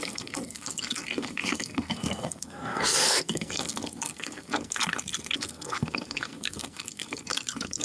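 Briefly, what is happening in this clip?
Close-miked wet chewing and mouth smacking of saucy spicy rice cakes and sausage in melted cheese, full of small sticky clicks.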